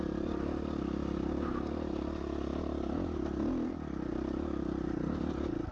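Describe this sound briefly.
Dirt bike engine running at a fairly steady speed under way, dipping briefly a few times, with occasional knocks and clatter from the bike.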